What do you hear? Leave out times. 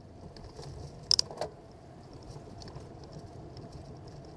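Road and traffic noise picked up by a bicycle-mounted camera riding through city streets.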